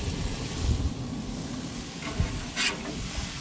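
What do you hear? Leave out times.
Pollo asada chicken sizzling on a hot grill as it is flipped: a steady hiss, broken by a few sharp clicks.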